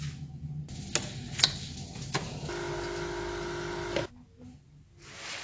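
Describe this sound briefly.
A run of short household sounds: a low hum with a few sharp clicks.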